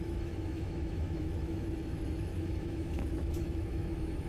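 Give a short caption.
Boeing 787 airliner cabin noise: the steady low rumble of the jet engines and airflow heard from inside the cabin, with a constant hum above it.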